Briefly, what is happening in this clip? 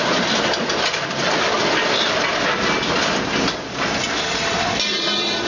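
Heavy stationary scrap-handling crane at work with an orange-peel grapple: a steady mechanical drone with hums that come and go, and scrap metal clanking and scraping as the grapple grabs and drops loads.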